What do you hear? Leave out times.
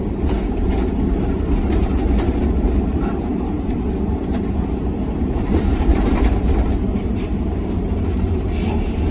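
Steady low rumble of a tour bus's engine and tyres on the road, heard from inside the cab while driving, with occasional knocks and rattles.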